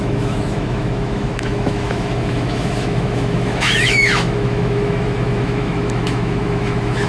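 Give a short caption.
A steady low mechanical hum with a fixed pitch.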